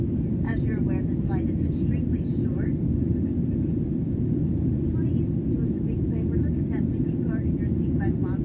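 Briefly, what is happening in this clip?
Steady cabin noise of a Boeing 737 airliner in flight: engines and airflow making a loud, even low rumble, with faint passenger chatter underneath.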